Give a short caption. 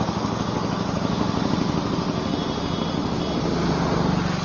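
Buses and trucks passing on a highway, engines running and tyres on the road.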